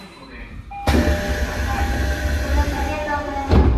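Sliding passenger doors of a Tokyo Metro 13000-series subway car opening at a station: a short chime tone about a second in, then a sudden loud rush and rumble as the doors slide open, ending in a sharp knock near the end as they reach the stop.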